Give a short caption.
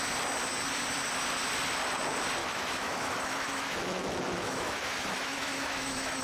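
FPV racing quadcopter's motors and propellers whining with rushing wind, as picked up by the drone's onboard camera.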